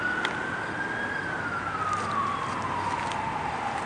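Fire truck siren wailing: one slow rise in pitch, a longer fall, then beginning to rise again near the end.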